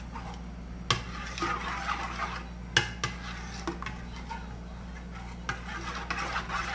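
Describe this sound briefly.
Metal spoon stirring thick, freshly cooked tapioca-starch slime in a stainless steel bowl, scraping and clinking against the bowl's sides with several sharp knocks, over a steady low hum.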